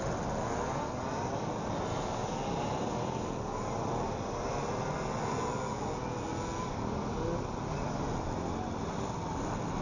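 A large pack of mopeds riding together, many small engines running at once and rising and falling in pitch against each other.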